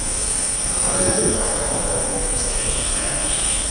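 Marker pen writing on a whiteboard, two soft scratchy strokes about three seconds in, over a steady high-pitched hiss.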